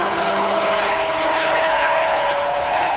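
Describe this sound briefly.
Several racing sidecar outfits' engines at high revs, their overlapping notes sliding slowly down in pitch as they pass through a corner.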